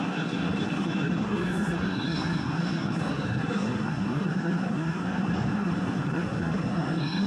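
Busan Metro Line 3 train running into an underground station, heard from inside the car: a steady, even running noise of wheels and motors, with a few faint high tones in the middle as it slows along the platform.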